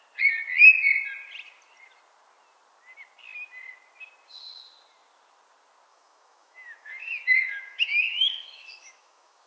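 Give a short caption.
Common blackbird singing.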